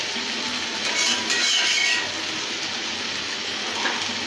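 Spatula scraping and stirring thick potato curry in an aluminium pot, a short cluster of scrapes about a second in and one more faint one near the end, over a faint steady sizzle of the simmering gravy.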